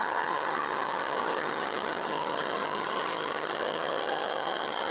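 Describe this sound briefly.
Indoor swimming pool ambience: a steady, echoing wash of water noise from swimmers' splashing, with faint distant voices in the hall.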